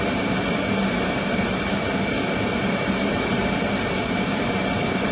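Water desalination plant machinery running steadily: a dense, even mechanical noise with a constant high whine and a low hum underneath.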